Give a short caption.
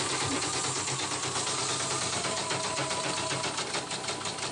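Computerised embroidery machine stitching out a design: the needle mechanism running at speed in a steady, rapid clicking rhythm as the hoop moves.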